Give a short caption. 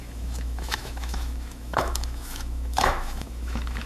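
Bars of homemade coconut oil soap being pushed out of a silicone mould and set down on a wooden cutting board.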